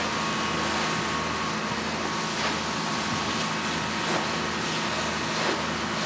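Firefighter's hose spraying water onto a burning car: a loud, steady hiss of spray and steam over a steady low engine drone.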